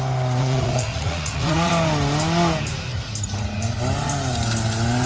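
Off-road 4x4's engine revving up and down over and over, the pitch rising and falling every second or so as the driver works the throttle through the obstacle.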